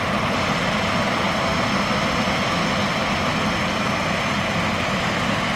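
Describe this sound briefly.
Jet turbine of a Boeing 767 on the ground running steadily: an even whine over a low rumble that holds unchanged throughout.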